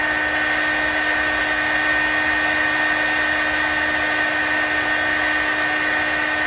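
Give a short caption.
Electric heat gun running steadily, its fan blowing with a steady whine over the rush of air, as it shrinks heat-shrink tubing over a crimped battery-terminal connection.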